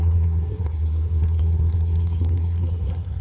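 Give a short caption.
A steady low rumble.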